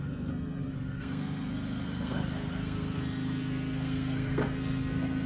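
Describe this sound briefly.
Approaching train running with a steady low drone of several even tones.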